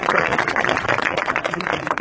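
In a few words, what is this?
applause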